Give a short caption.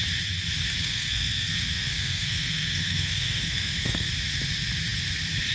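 Steady, unbroken high-pitched drone of a forest insect chorus, over a low rumble of wind or handling noise on the microphone, with a few faint clicks.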